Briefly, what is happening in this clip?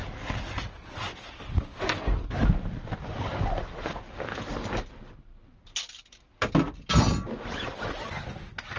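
Things being handled and set down: a busy run of rustling and knocks.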